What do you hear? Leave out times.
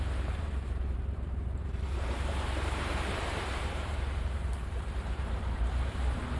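Small sea waves breaking and washing up a sandy shore, each wash swelling and fading, over a heavy, fluttering low rumble of wind on the microphone.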